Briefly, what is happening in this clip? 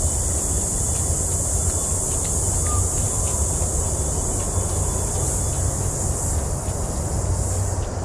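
A chorus of bush insects drones steadily at a high, even pitch. Underneath runs a continuous low rumble.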